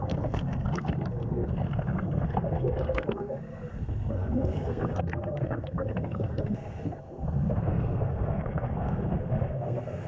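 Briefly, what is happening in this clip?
Scuba diver's regulator breathing heard underwater.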